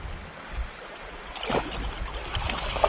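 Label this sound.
wading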